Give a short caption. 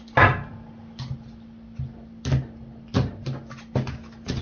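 Tarot cards being handled, laid down and tapped on a cloth-covered table: a series of separate soft slaps and clicks at uneven intervals.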